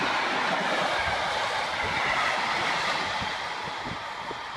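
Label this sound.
freight train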